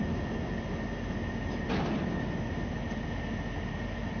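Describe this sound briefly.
Freight train passing close and slowing: the diesel locomotives' engines rumble with a steady high whine.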